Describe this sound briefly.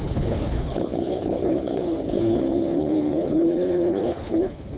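Beta RR 300 two-stroke enduro motorcycle engine under way on a dirt track, its pitch rising and falling again and again as the throttle is opened and eased.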